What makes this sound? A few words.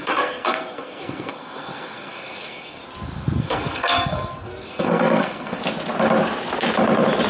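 air engine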